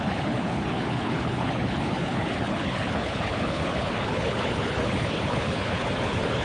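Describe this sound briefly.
Steep whitewater cascade on a mountain creek swollen with snowmelt runoff, rushing steadily.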